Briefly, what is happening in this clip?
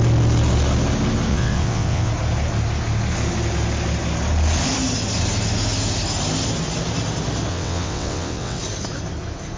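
Diesel engine of a 1991 International 4900 dump truck idling with a steady low hum.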